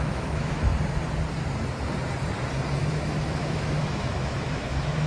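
Steady low engine drone under a soft, even rush of wind and sea.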